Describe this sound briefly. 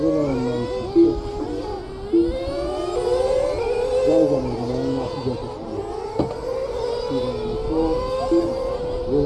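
Several nitro-powered RC race cars lapping together, their small engines repeatedly revving up and dropping back in overlapping high-pitched whines as they accelerate and brake through the corners.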